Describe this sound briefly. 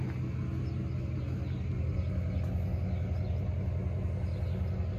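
Diesel pickup truck engine idling steadily with a low, even rumble.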